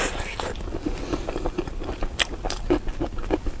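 A close-up bite into a chocolate hazelnut mille-crêpe cake, a soft squish at first. Then chewing with the mouth closed, with frequent small crunchy clicks from the whole hazelnuts in the layers.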